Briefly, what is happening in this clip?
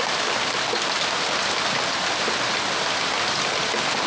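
Steady rain falling on banana leaves and climbing vines: an even hiss of drops with many small sharp ticks of drops striking the leaves.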